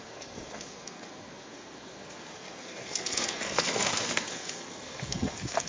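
Downhill mountain bike passing close on a dirt trail: tyres crunching and skidding over loose dirt and gravel, loudest from about three to four and a half seconds in, followed by a couple of low knocks.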